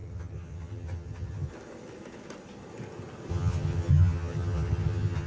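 HO-scale EF81 electric locomotive model running along sectional track, a low motor hum with faint scattered clicks from the wheels on the rails. A single short, low thump about four seconds in is the loudest sound.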